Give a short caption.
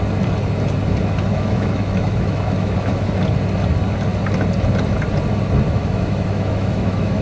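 Miele Softtronic toy washing machine running, its small electric motor giving a steady hum.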